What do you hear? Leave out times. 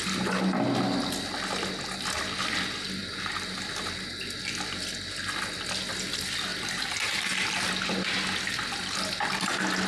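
Tap water running into a kitchen sink while dishes are washed by hand, with clinks and knocks of crockery and utensils at irregular intervals.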